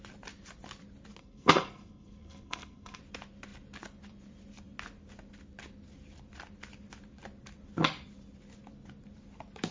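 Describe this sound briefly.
A tarot deck being hand-shuffled over a wooden table: a fast, continuous run of soft card clicks and riffles.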